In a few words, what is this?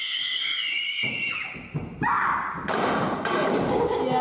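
scream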